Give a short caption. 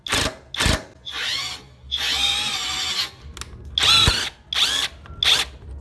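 Power drill run in dozens of short trigger bursts.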